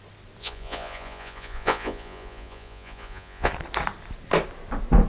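Handling noises: packaging rustling and crinkling, with scattered taps and knocks and a louder thump near the end.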